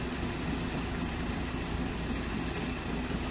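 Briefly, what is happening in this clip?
A pressure washer's water jet hissing against an excavator's steel crawler track and undercarriage, over a steady engine running at idle.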